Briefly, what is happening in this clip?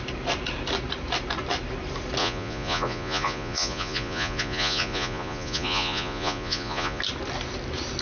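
A person chewing and biting food close to the microphone: wet mouth sounds with frequent sharp, irregular clicks and smacks, over a faint steady low hum.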